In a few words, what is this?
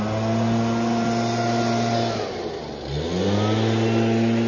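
leaf blower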